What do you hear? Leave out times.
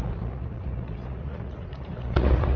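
Aerial fireworks shells bursting: three booms.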